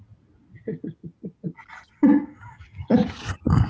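A woman laughing: a quick run of soft chuckles, then a few louder, breathy bursts of laughter.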